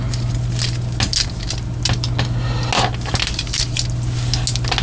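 Handling a coiled white mains test lead: scattered rustles and small clicks as the cable's plastic insulation is uncoiled and moved about, the sharpest click about two and a half seconds in. A steady low hum runs beneath.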